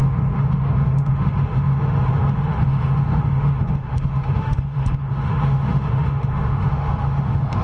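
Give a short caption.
Steady wind rush and tyre rumble picked up by a handlebar-mounted camera on a moving road bike, with occasional small knocks from bumps in the road.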